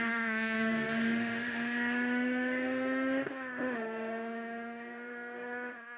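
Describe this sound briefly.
Rally car engine at full throttle on a gravel stage.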